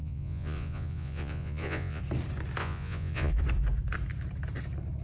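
Paper bills and cash envelopes being handled: scattered soft rustles and crinkles, with a dull low thump about three and a half seconds in, over a steady low hum.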